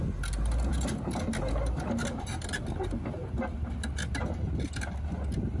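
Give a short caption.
Komatsu crawler bulldozer's diesel engine running as the machine crawls off a lowboy trailer's loading ramp onto the ground, with frequent sharp clanks from its steel tracks and the ramp.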